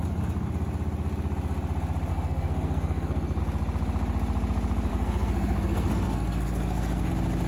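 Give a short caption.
Beko washing machine drum spinning with a loud low hum and a fast, rapid rhythmic banging, the machine's banging fault.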